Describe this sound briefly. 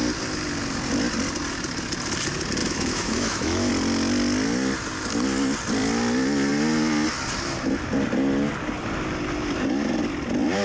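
Dirt bike engine being ridden, its revs constantly rising and falling with throttle changes.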